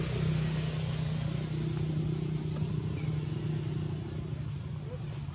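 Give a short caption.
Steady low hum of an engine running.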